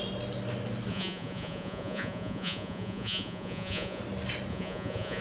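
Wet eating sounds: fingers mixing and squishing rice on a plate and mouth chewing, heard as a string of short soft clicks and smacks, roughly one every half second to second, over a steady low hum.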